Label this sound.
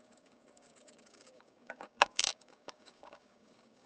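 crank arm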